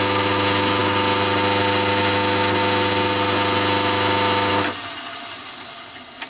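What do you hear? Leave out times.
Myford ML7 lathe running and turning mild steel.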